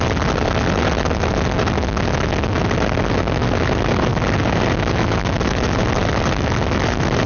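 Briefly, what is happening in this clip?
Helicopter engine and rotor noise heard from inside the cabin, loud and steady, with a deep low rumble.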